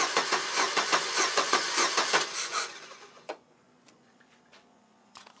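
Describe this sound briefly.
Electric sparks on a spark board snapping and crackling in a fast, uneven stream.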